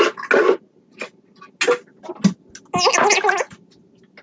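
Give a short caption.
Kitchenware being handled and set down on a stainless steel table: a glass mixing bowl and a plastic measuring jug knocking and clinking in several separate short knocks, some with a brief ring.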